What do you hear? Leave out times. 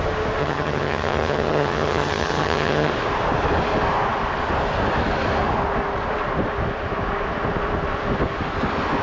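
Steady wind and road noise on a handlebar-mounted camera while riding through city traffic, with a constant mid-pitched hum throughout. Vehicles swish past now and then.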